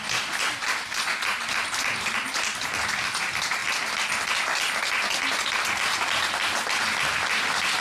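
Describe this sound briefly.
Audience applauding: many hands clapping steadily throughout.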